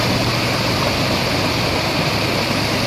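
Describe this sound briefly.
Steady rushing of a mountain stream, with a Suzuki KingQuad 750 ATV's single-cylinder engine running at low revs faintly underneath.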